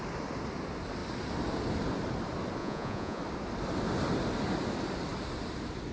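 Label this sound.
ocean waves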